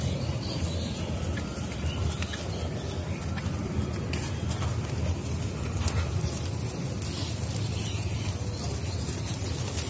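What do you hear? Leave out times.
Steady outdoor background noise with faint, scattered bird chirps and a few short, sharp clicks.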